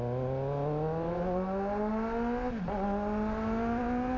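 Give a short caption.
Kawasaki Z900's 948 cc inline-four, fitted with an aftermarket Orion exhaust, accelerating hard.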